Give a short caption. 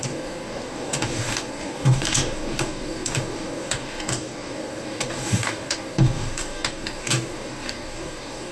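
Clicking and tapping on a computer mouse and keyboard.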